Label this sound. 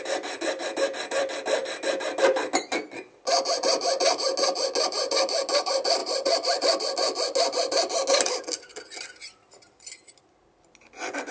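saw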